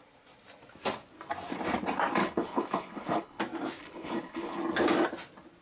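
Knocking and clattering of the Proxxon PD 250/e mini lathe being set down onto a solid granite base: a run of sharp knocks from about half a second in, with a rougher scraping stretch near the end.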